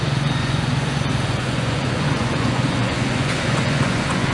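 A steady low hum under an even hiss, unchanging throughout.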